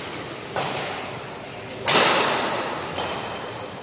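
Badminton rackets striking the shuttlecock in a rally: sharp cracks roughly a second apart, the loudest about two seconds in, each ringing on in the echo of a large sports hall.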